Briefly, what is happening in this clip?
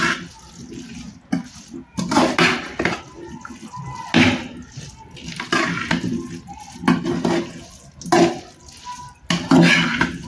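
Metal spoon scraping and knocking against the sides of an aluminium pot while stirring drained macaroni into tomato sauce.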